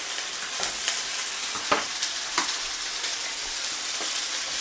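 Sausages sizzling in a hot, lightly greased cast-iron skillet: a steady frying hiss with a few sharp clicks in the first half.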